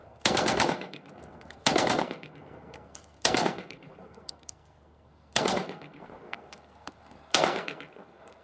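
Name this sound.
rifle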